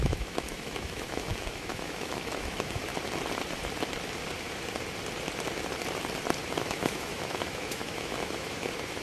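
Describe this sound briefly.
Steady rain falling: an even hiss with many separate drops ticking.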